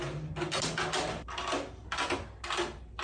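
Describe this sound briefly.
Drum keys turning the tension rods of a brass snare drum, a fast run of metallic clicking and rattling.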